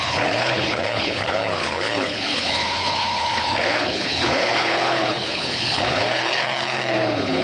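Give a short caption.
Monster truck engine revving hard, its pitch rising and falling again and again as the truck wheelies and drives across the dirt.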